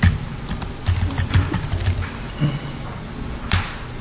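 Computer keyboard keys clicking as a command is typed, with one sharper, louder keystroke near the end as the command is entered.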